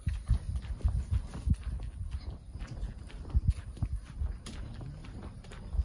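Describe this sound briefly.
Footsteps of someone walking on an asphalt street at an even pace, heard as regular low thumps close by.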